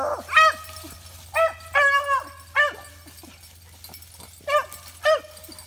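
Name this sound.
beagle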